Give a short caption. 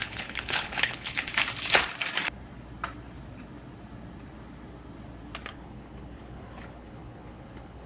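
Kitchen handling noises.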